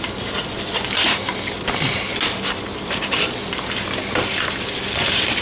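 Hands rubbing a dry spice rub into a raw whole chicken and turning it on a metal pan, with a few scattered soft slaps and taps.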